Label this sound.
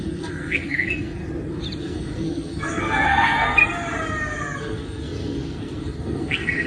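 rooster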